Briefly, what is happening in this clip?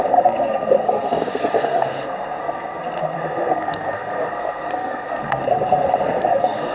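Underwater sound of a scuba diver breathing through a regulator.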